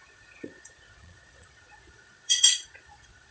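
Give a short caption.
Metal spoon clinking against a plate while rice is scooped and fed.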